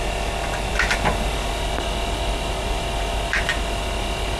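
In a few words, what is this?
floppy drive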